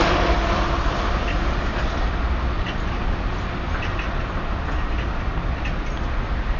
Soundscapes > Urban
City of Ghent 2
Soundscape of the city of Ghent. December 2025. Recorded with Stogie microphones in a Zoom F3.
ambiance, belgium, city, gent